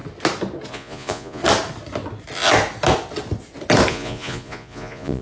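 Cardboard of an advent calendar crackling and tearing as a small numbered door is pried open by hand, in a string of sharp snaps and crinkles.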